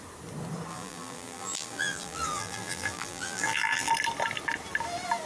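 A steel ladle clinks once about one and a half seconds in. About three and a half seconds in, a ladleful of tomato juice pours into a plastic funnel over a glass bottle, giving a short burst of gurgling and dripping.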